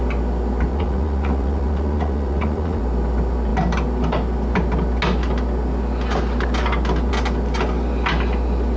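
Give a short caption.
Irregular light clicks and rustles of wiring and plastic connectors being handled and pushed into place inside a desktop PC case, over a steady low hum.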